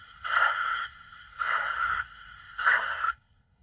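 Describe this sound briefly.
DCC steam sound from a model Fairburn 2-6-4 tank locomotive's on-board speaker.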